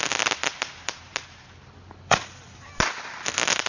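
A small consumer multi-shot aerial firework firing its shots: sharp bangs and quick runs of crackling. A rapid cluster of cracks comes at the start and another near the end, with a few single louder bangs in between.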